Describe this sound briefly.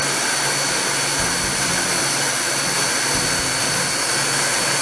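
Tormach PCNC 1100 CNC mill face-milling the top of a metal block with a Super Fly Cutter, with a steady hiss of mist coolant.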